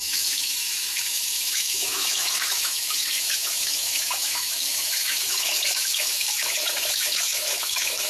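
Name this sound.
water tap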